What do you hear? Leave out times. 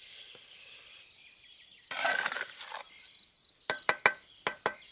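Bricklaying trowel tapping bricks down into wet mortar, in short clusters of sharp ringing clicks, with a few rougher scrapes of the blade through mortar. A steady high insect drone, like crickets, runs behind.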